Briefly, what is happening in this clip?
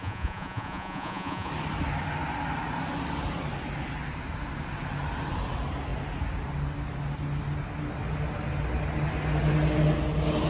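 Road traffic passing close by on a city street.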